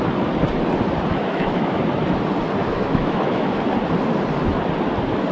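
Steady rushing of the Tongariro River running fast over a shallow bed of rocks and boulders in white-water rapids.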